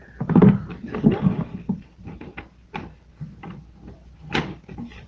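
Handling noise: scattered clicks and knocks from a hand-held phone and a sheet of paper, with a sharp knock about half a second in and another a little before the end.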